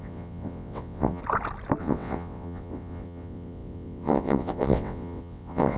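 Sharp clicks and knocks of a fishing rod and tackle being handled in a small boat, in short bursts about a half to two seconds in, around four and a half seconds in, and once more near the end.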